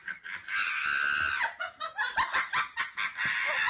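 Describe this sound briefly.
A person laughing hard in quick, choppy bursts.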